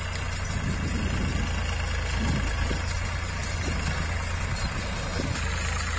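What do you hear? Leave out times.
Massey Ferguson 7250 DI tractor's three-cylinder diesel engine running steadily, driving a round straw baler as it picks up paddy straw, with the baler's machinery adding a steady mechanical rattle.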